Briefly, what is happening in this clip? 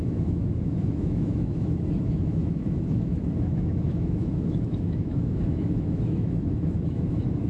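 Steady cabin noise inside a Boeing 737-800 climbing after takeoff: an even, low rush of airflow and its CFM56 jet engines, with faint steady whining tones above it.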